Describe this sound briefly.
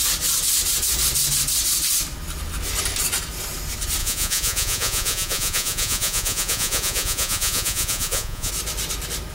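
Wet towel rubbing over laser-cut wood parts, wiping off glue squeeze-out and laser soot, in quick strokes that come in spells with short pauses.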